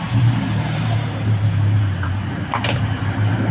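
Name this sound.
engine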